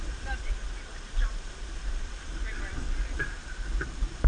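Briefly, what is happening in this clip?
Gusty low rumble of wind buffeting a head-mounted action-camera microphone while a hiker walks along the cliff path.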